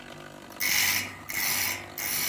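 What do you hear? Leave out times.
Electric grinding wheel sharpening a bandsaw blade one tooth at a time.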